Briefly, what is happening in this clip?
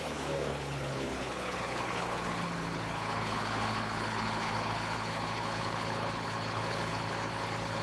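The power unit of a manual circular sawmill running with the big blade spinning and no log in the cut.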